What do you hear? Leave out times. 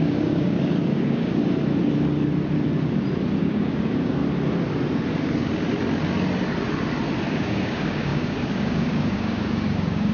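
Heavy traffic on a busy city road: motor vehicles passing close by, their engines running and revving with wavering pitch.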